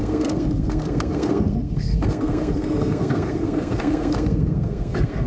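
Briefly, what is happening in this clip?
Mountain bike descending a dirt singletrack at speed: tyres rolling over packed dirt and wind rushing over the camera microphone, with frequent short knocks and rattles from bumps.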